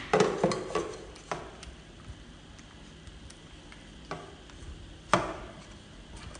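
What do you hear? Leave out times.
Scattered light knocks and taps of a plastic baby bottle and a baby monkey's hands against a plastic chair and a glass-topped table.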